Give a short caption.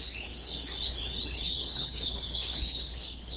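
Caged towa-towa seed finches singing: long, fast runs of short high chirping notes that go on almost without a break.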